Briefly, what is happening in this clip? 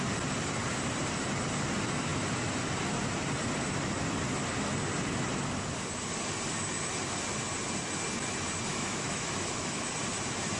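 Tissue paper machine running, a steady loud mechanical noise with a thin high whine over it.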